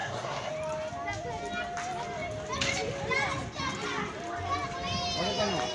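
Many children shouting, chattering and squealing as they play, with a high shriek about five seconds in. A steady held tone that shifts in pitch in small steps runs underneath.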